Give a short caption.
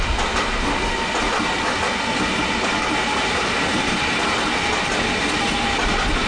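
A train running through the station, its wheels clicking and clattering over rail joints and points, with a high whine that slowly falls in pitch.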